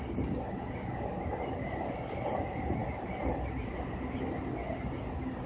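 Seibu Ikebukuro Line electric train running along the track, heard from inside the front car: a steady rumble of wheels on rails with a faint high whine over it.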